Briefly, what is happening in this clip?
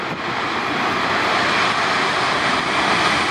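Jet engines of a Swiss Airbus A320-214 (CFM56-5B) on landing, going into reverse thrust.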